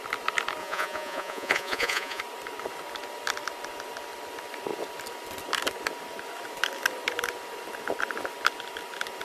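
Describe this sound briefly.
Hand screwdriver clicking and scraping as screws are backed out of the plastic housing of a Milwaukee M18 shop vac. Small metal screws clink down onto the wooden bench, giving irregular light clicks and taps, over a faint steady high whine.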